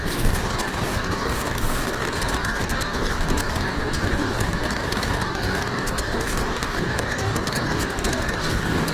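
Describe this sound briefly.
Pieces of liver sizzling and crackling in hot oil in a nonstick kadai, with a steady hiss dotted with small pops, as a spatula stirs and turns them.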